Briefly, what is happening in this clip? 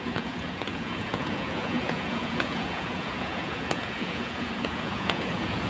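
Loaded flat wagons of a freight train rolling past, with a steady rumble and occasional clicks from the wheels on the rails.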